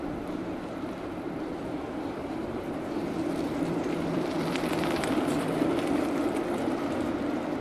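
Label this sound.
bicycle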